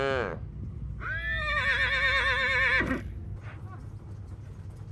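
Horse whinnying: a short call falling in pitch at the start, then a long quavering whinny from about one to three seconds in.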